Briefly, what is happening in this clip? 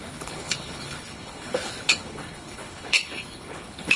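Metal spoon clinking and scraping against a ceramic soup bowl during eating, with a scatter of sharp clinks.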